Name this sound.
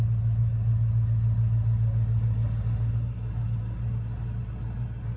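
engine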